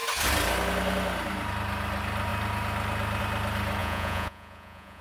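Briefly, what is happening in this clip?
Pickup truck engine starting up, revving briefly and settling into a steady idle, heard close at the tailpipe.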